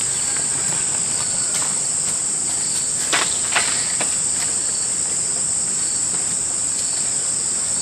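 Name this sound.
insects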